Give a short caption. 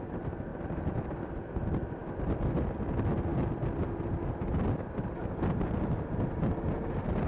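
Yamaha DragStar Classic V-twin cruiser engine running at road speed, heavily mixed with wind rush and buffeting on the action camera's microphone.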